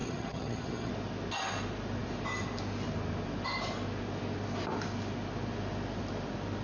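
Metal spoon and knife clinking against ceramic bowls as tortelli filling is scooped out and portioned, four sharp clinks, two of them ringing briefly. A steady low hum runs underneath.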